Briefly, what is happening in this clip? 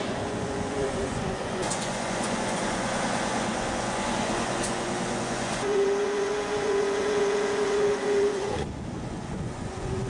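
Jungheinrich forklift running, its engine and hydraulic note stepping up and down as it lifts a car off a trailer.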